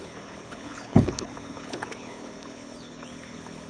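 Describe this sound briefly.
Water splashing beside a boat as a peacock bass is held in the lake for release.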